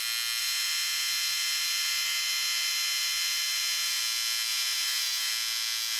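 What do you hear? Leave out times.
A small electric bathroom appliance buzzing steadily at one even pitch throughout.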